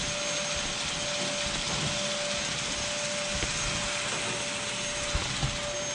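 Steady rushing noise of a running motor or fan, with a constant hum tone through it and a couple of faint knocks about two-thirds of the way in.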